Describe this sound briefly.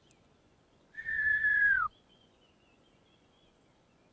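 A person whistling two notes.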